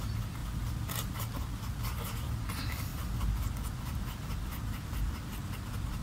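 Paintbrush stirring coffee powder and water in a plastic palette well to dissolve it into paint: faint, irregular scratching of the bristles against the plastic, with small ticks.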